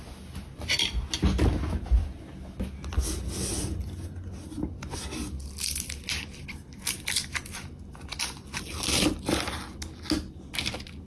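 A paper ice-cream cup being opened: the lid and plastic inner film are pulled off with tearing and crinkling, among sharp clicks and taps of the cup and lid handled on a table.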